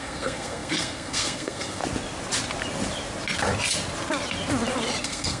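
Eating sounds: a dozen or so short, irregular clicks and smacks of chewing and of food handled on a plate, the loudest about three seconds in.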